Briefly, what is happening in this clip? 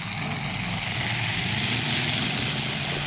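Engines of several full-size demolition derby cars revving up and down again and again as they ram each other, with a few sharp crashes of car on car.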